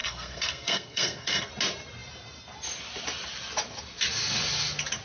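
Sharp knocks on a motorcycle drum-brake wheel hub, about five in a second and a half, then a short scrape about four seconds in, as the wheel bearing is driven into the hub.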